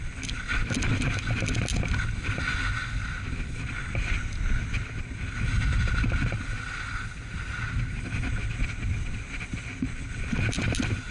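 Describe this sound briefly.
Wind rushing over an action camera's microphone during a fast ski run, with the scrape and swish of edges on packed snow. A few sharp knocks cut through.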